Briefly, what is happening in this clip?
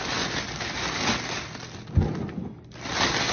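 Clear cellophane basket bag crinkling as it is gathered and bunched up by hand.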